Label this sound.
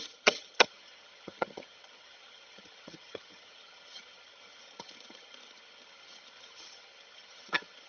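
stake driving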